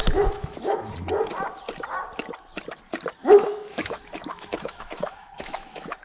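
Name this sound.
dog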